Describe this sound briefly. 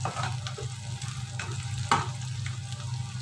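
Sliced shallots and garlic sizzling in hot oil in a wok, stirred with a metal spatula that scrapes and knocks against the pan.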